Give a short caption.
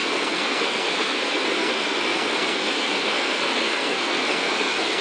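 River in flood pouring over a weir and churning into white water below it: a loud, steady rush that never lets up.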